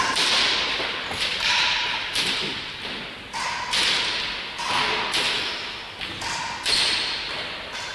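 A fast racket-sport rally in a hard-walled indoor court: sharp cracks of the ball off rackets, walls and floor, about two a second. Each crack echoes and rings briefly in the hall.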